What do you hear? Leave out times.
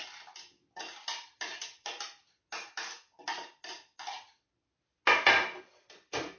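A run of quick, sharp knocks and clatters as chopped tomatoes and peppers are tipped from a plastic tray into a glass salad bowl.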